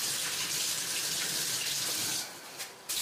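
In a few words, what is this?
water tap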